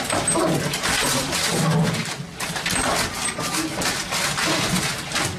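A small dog whining and yipping while its claws scratch and rattle against a wooden door in quick strokes.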